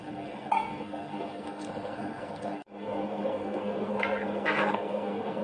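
Tabletop wet grinder running: its stone rollers churn thin rice-and-coconut batter in the steel drum, a steady motor hum with wet sloshing. The sound breaks off for an instant about two and a half seconds in, and a few short clinks stand out near the end.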